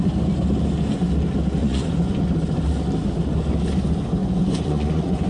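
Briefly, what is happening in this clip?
Steady low drone of a boat's motor running under way, with light wind noise on the microphone.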